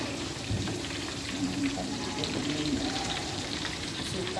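Tofu pieces deep-frying in hot oil in an aluminium wok, a steady crackling sizzle.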